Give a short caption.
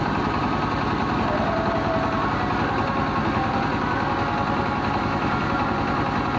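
Stationary diesel engine running steadily, driving a mobile rice huller as paddy is milled into rice, with a machine whine that sags and rises in pitch a few times.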